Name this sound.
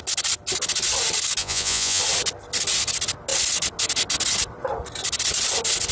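spray gun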